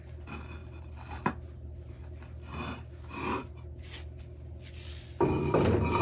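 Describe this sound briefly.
Concrete pavers being handled and loaded into a wheelbarrow.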